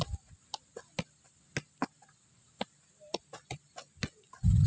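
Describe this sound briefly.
A leather football being juggled off the foot and thigh: a string of sharp, irregular taps as the ball is struck.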